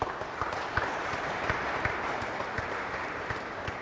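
Audience applause, starting suddenly and slowly dying away near the end.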